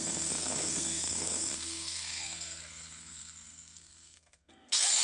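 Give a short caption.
Handheld angle grinder grinding a steel bar.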